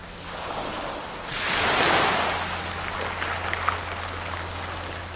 芙蓉澳, Nangan Township - Small pier
Small beach, Small pier, Birds singing, Sound of the waves
Zoom H6+ Rode NT4
連江縣, 福建省, Mainland - Taiwan Border, 14 October 2014